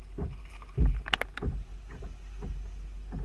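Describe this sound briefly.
Wind rumbling on the microphone.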